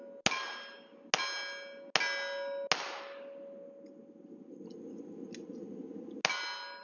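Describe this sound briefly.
Gunshots hitting steel targets, each hit ringing out.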